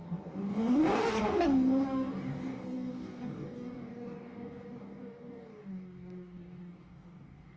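Ferrari V12 supercar with a Novitec exhaust accelerating away. About half a second in, the engine revs sharply up and falls back. It then runs on at a steady pitch as the car pulls away, slowly fading.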